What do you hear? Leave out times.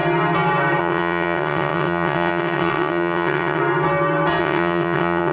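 Several electrically swung church bells ringing in full peal, heard close up inside the belfry.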